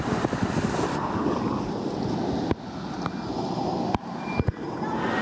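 Water rushing around an inflatable tube sliding through an enclosed waterslide tube and out into the run-out pool, with several sharp knocks in the second half.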